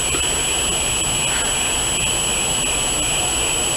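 Steady background hiss with a faint, unchanging high-pitched whine, the room tone of the recording during a pause in speech.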